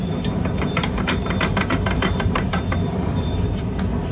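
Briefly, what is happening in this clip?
Hand hammer striking the red-hot jaws of a blacksmith tong clamped in a bench vise while the jaws are reshaped: scattered sharp metal knocks.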